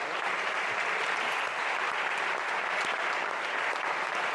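Audience applauding, a dense steady clapping throughout.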